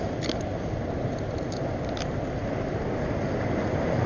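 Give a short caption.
Steady rush of wind and surf against the rocks, with a few faint clicks from hands working fishing line and a knife.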